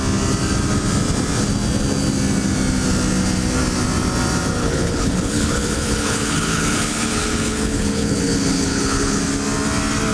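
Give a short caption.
Triumph Daytona 675's three-cylinder engine revving up and down as the bike accelerates and slows through a series of bends.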